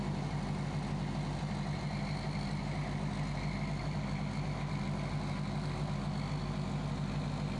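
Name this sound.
bus engine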